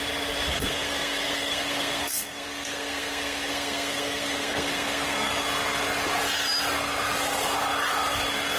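Duct-cleaning vacuum running steadily, with air rushing through its flexible hose at a ceiling register cover. A sharp knock comes about two and a half seconds in, and the suction sound dips, then slowly builds again. Scraping and rubbing of the plastic cover and hose follow in the second half.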